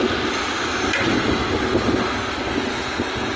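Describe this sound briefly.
Hitachi crawler excavator's diesel engine running steadily as it works a dig-and-load cycle, with sharp metallic clanks and knocks from the bucket and boom now and then.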